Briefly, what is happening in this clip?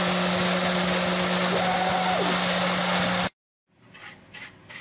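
Homemade CNC machine's spindle running steadily with a hum and a high whine as its bit cuts into a copper-clad circuit board.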